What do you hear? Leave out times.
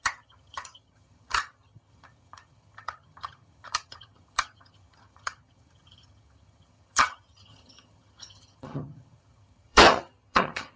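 A!CTION C96 Red9 cap-firing model gun: light metallic clicks and clacks as rounds are loaded from a stripper clip and the action is worked.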